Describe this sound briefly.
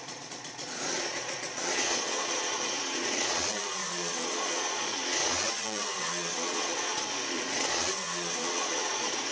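Honda NSR150's single-cylinder two-stroke engine, fitted with a Tyga aftermarket exhaust, blipped repeatedly on the stand.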